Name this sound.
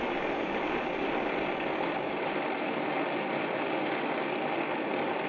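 torch and lathe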